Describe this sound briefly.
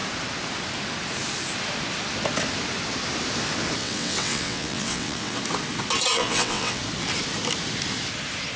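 Steady rushing of sea surf and wind, with scattered clicks and knocks from plastic rain gutters and a metal pipe elbow being handled.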